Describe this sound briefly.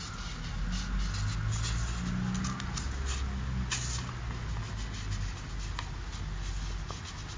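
A square sheet of origami paper being folded and creased by hand: faint rustling with many scattered crisp crackles as the folds are pressed.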